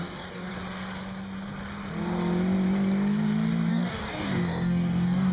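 1400cc rally hatchbacks running hard on a wet gravel stage, engines held at high revs over tyre and gravel noise. The note steps up and down in pitch and is loudest for about two seconds near the middle, as an MG ZR comes past.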